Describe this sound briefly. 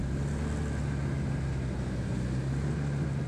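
Snowmobile engine running steadily under way over snow.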